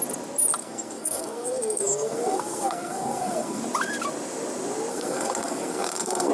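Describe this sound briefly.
Bar clamps and wood parts handled on a workbench during a cabinet-door glue-up.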